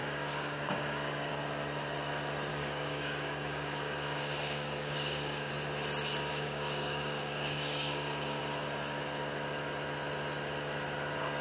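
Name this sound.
fan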